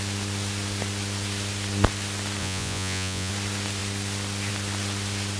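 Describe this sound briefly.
Steady electrical mains hum with a layer of hiss, broken by a few sharp clicks spread across the stretch. This is the noise floor of a silent newsreel transfer that has no soundtrack of its own.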